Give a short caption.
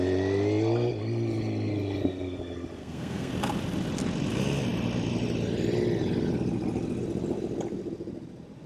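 Kawasaki Ninja ZX-6R's inline-four engine accelerating hard, its pitch rising again and again as it revs up through the gears. The level jumps suddenly a few times.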